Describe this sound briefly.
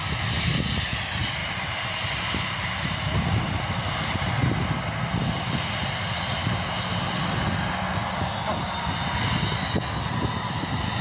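Airliner jet engines running at taxi power: a steady high whine over a fluctuating low rumble.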